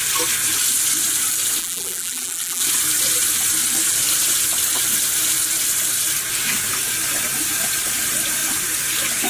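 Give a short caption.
Washbasin tap running into the sink.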